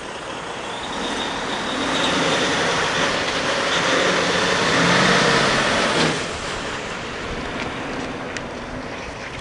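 Diesel semi-truck pulling a box trailer slowly past at close range: engine and tyres grow louder to a peak about four and a half to five and a half seconds in, then drop off sharply as the tractor moves on and the trailer rolls by.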